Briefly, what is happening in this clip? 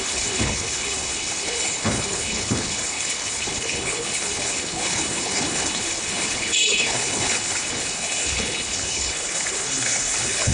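Marinated chicken pieces shallow-frying in hot oil on a large flat griddle: a steady sizzling hiss, loudest just after the pieces go in and slowly dying down, with occasional knocks.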